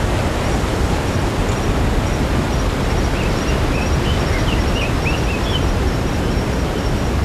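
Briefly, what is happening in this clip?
Steady outdoor rural ambience with a low rushing background noise.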